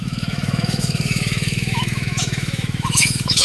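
A motorcycle engine running steadily at low revs, with a falling whine about half a second in and two sharp clicks near the end.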